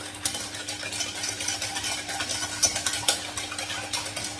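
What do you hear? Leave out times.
Wire whisk beating an egg, sugar and cornstarch mixture in a small stainless steel saucepan: rapid, irregular clicking and scraping of the tines against the metal, over a steady faint hum.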